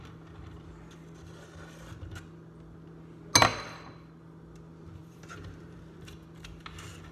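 A metal icing spatula strikes a dish once, about three and a half seconds in: a sharp clink with a short ring, amid faint scraping and handling of icing tools.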